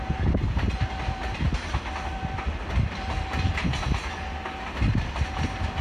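Loaded container wagons of a departing freight train rolling past, their wheels clacking and knocking over rail joints, with a heavy knock about half a second in and another near the end. A short steady beep repeats about once a second behind it.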